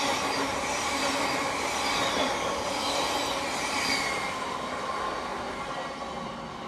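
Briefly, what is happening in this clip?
Thameslink Class 700 electric multiple unit passing through the station at speed without stopping: the sound swells as it approaches.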